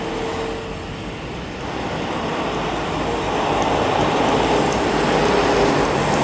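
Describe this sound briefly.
Road traffic: vehicles going by one after another, their engine and tyre noise swelling and fading over a steady low rumble.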